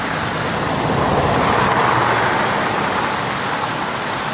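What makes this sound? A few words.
stream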